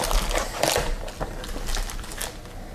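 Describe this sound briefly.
Foil trading-card packs crinkling and cardboard card boxes being handled on a table, with scattered clicks and taps.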